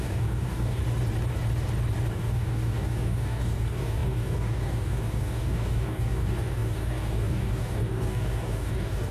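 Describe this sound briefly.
Airboat engine and propeller running at speed: a loud, steady drone with a rush of noise over it.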